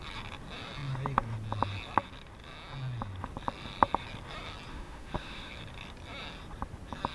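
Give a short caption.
Overhead slow-jigging reel being cranked in short turns: a rhythmic rasping winding sound, stopping and starting, with scattered sharp clicks.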